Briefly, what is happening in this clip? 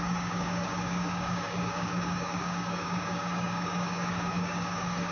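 Induction cooktop running as it heats a pot of milk: a steady hum with a fainter, higher whine over it.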